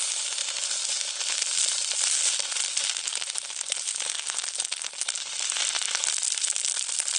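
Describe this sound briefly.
Thick wagyu steak sizzling in a hot oiled frying pan.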